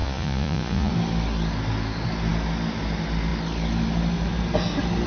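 Off-road 4x4's engine running steadily as the vehicle works through deep mud, with one short click about four and a half seconds in.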